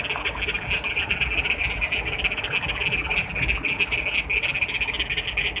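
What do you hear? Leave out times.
A dense chorus of frogs calling steadily after heavy monsoon rain, with a low rushing noise underneath from the floodwater flowing across the road.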